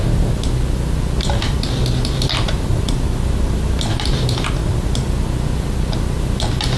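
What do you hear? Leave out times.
Irregular, faint clicks of a computer mouse and keyboard, a few at a time with gaps between, over a steady low hum.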